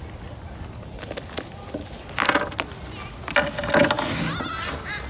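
Metal chain clinking and rattling as it is pulled off a book, with padlocks knocking on a wooden table. The loudest rattles come about two and a half seconds in and again about four seconds in.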